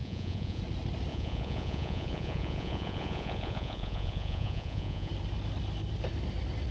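Narrow-gauge diesel railcar running, heard from its front end: a steady engine drone mixed with wheel and track rumble. Two short sharp clicks come near the end.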